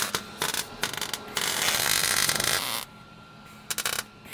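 MIG welder welding thin sheet-steel floor pan, crackling in short stitch bursts, with one longer continuous run of about a second and a half in the middle.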